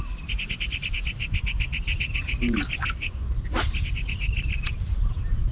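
An animal calling: a short falling whistle, then a fast trill of about ten notes a second lasting nearly three seconds, and a second, shorter trill about a second later. A steady high whine runs underneath.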